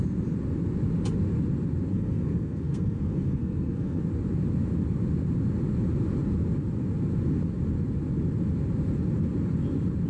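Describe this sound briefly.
Cabin noise inside an Airbus A321 in flight: a loud, steady, deep rumble of the jet engines and the air rushing past the fuselage.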